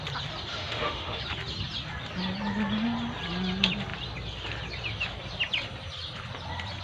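Backyard chickens clucking, with many short high chirps scattered throughout.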